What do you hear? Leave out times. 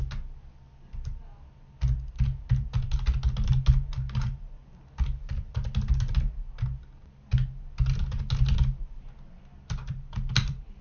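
Typing on a computer keyboard.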